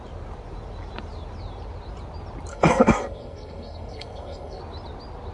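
A small songbird sings a quick run of high chirping notes in the background over a steady low rumble. A single short, loud, noisy burst comes about halfway through.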